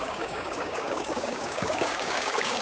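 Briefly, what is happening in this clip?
Shallow river running over rocks and stones: a steady rushing of water.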